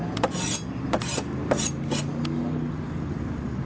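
Knife clicking and scraping on a cutting board as pineapple is cut into small pieces: about half a dozen sharp clicks in the first two and a half seconds, some with short scrapes. A steady low hum runs underneath.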